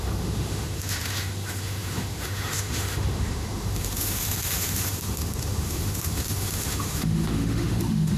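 Gas burner running under an enamelled cast-iron grill pan. About four seconds in, slices of cranberry bread are laid onto the oiled ridges and sizzle softly, with light clicks and taps of bread on the pan. A low hum joins near the end.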